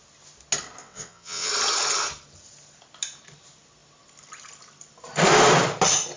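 A hand-held stick blender in a plastic jug of thick fruit shake, switched on in two short loud bursts about five seconds in and then starting to run near the end. Earlier, liquid is poured briefly from a glass into the jug.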